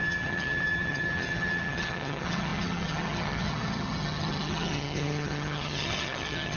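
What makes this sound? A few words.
truck engine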